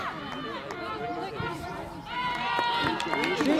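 Several voices shouting at once from players and onlookers, with one long, held shout rising in loudness from about halfway through and louder shouts near the end.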